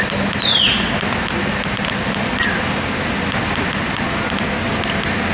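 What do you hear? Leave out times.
A few short, falling bird chirps over a run of sharp, irregular clicks.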